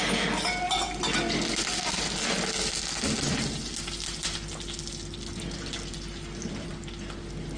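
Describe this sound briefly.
Metal spoon scraping and clinking against a metal bowl and a frying pan as beaten eggs are poured in and stirred, with the eggs sizzling in the hot pan.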